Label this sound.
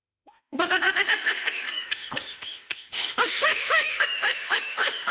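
laughter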